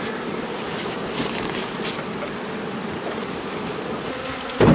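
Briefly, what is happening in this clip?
Honeybees buzzing steadily.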